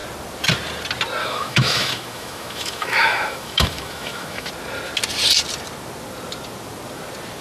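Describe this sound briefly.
Manual post hole digger being driven into the ground again and again.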